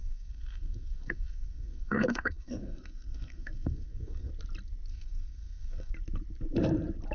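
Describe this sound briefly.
Muffled water rumble and sloshing picked up by an action camera in a waterproof housing, in and just under the water, with scattered clicks.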